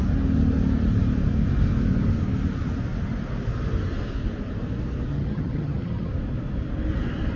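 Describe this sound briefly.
Steady road traffic: car and motorcycle engines running and passing on a busy city road.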